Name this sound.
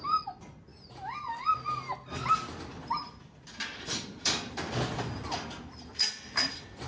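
dog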